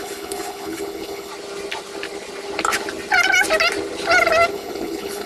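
Two short, high-pitched, wavering calls from a small pet animal a little over halfway through, one right after the other, over a faint steady hum.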